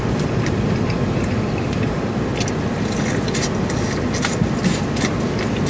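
Biting and chewing into corn on the cob: scattered small crisp clicks over a steady low hum inside a car's cabin.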